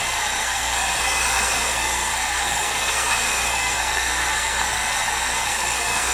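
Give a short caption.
Wagner heat gun running with a steady blowing noise while heating the cracked iPad glass.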